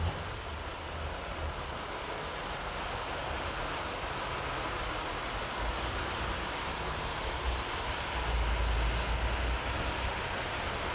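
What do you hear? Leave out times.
Neoplan Tourliner coach's diesel engine running as the coach pulls away and drives slowly past.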